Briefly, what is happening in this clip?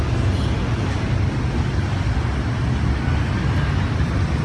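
City street traffic noise: a steady rumble of road vehicles.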